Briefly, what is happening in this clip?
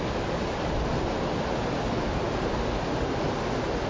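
Steady rushing of flowing river water, an even unbroken noise.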